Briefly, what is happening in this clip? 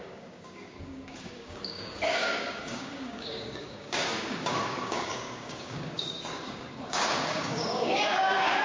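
Badminton rally in a large, echoing hall.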